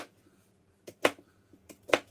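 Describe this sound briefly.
Kitchen knife cutting apples on a cutting board.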